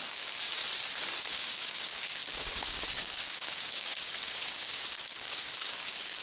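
Steady high hiss with scattered faint ticks, and a soft low thump about two and a half seconds in as a black bear noses and brushes right against the trail camera.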